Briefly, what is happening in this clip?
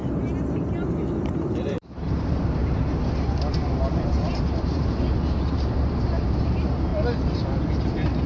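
Steady cabin noise of a jet airliner in flight: a constant low rumble of engines and rushing air.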